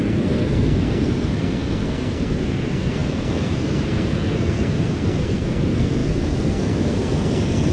thick and rich surf sounds at Stinson beach California
California, United States of America